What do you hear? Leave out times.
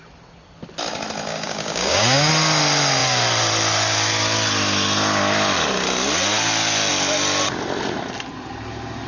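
Dodge pickup truck's engine revved hard under load, straining to pull a stump.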